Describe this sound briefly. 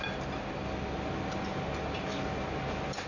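Chopsticks clicking and clinking against oyster shells, a ceramic plate and a metal pot as boiled oysters in the shell are lifted out and piled up.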